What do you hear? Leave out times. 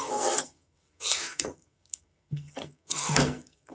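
Metal ladle stirring thick broccoli-and-pea gravy in a stainless steel pot.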